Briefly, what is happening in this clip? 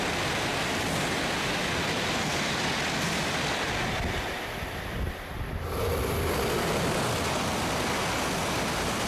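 Shinkansen bullet trains passing at high speed close by: a loud, steady rush of air and rail noise.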